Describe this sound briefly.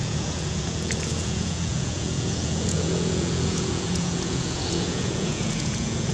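A steady low hum of a running engine.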